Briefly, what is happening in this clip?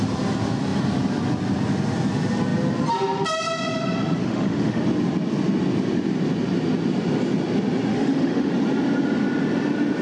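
Electric multiple unit running through the station, a steady loud rumble and rattle of wheels on rail.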